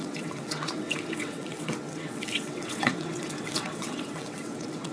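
Silicone whisk stirring a hot, bubbling flour-thickened sauce in a pan: faint, irregular soft pops and taps, a few a second.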